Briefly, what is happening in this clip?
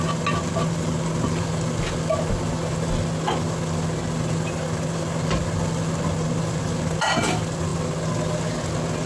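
Tomato and onion purée frying with sorrel leaves in hot oil in a pot: a steady sizzle broken by frequent sharp pops and crackles.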